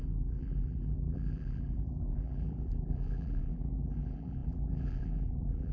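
Heavy rhythmic breathing, each breath a short breathy pulse a little faster than once a second, over a steady low rumble.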